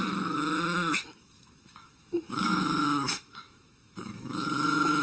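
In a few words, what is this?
dog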